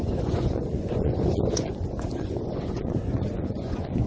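Wind buffeting the phone's microphone: an uneven low rumble, with one brief faint click near the middle.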